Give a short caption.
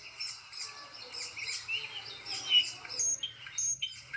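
Small birds chirping and twittering, several calls overlapping.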